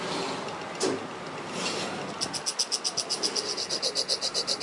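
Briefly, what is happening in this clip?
A grinding wheel working a spinning metal part and throwing sparks.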